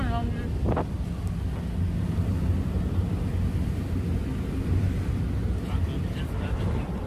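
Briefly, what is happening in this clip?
Steady engine and road rumble inside a moving van's cabin on a highway.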